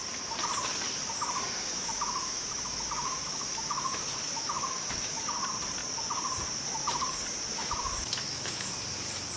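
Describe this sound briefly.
Steady high-pitched drone of insects.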